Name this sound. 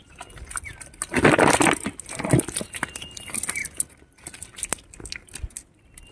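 dry leaves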